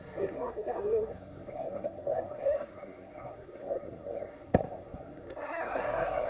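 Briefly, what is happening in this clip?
Voices of ballplayers and spectators calling and chattering across a youth baseball field.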